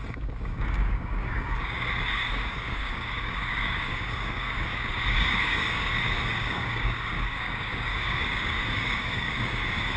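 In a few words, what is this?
wind noise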